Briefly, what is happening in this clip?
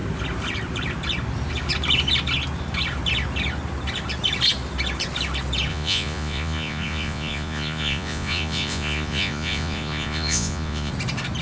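Budgerigars chirping and chattering in an aviary.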